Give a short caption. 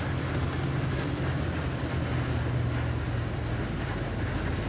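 Diesel engine of a Volkswagen 17.230 OD city bus running with a steady low drone.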